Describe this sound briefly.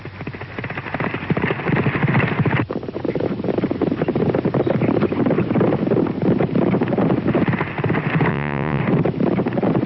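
Horses galloping hard: a loud, dense drumming of hooves.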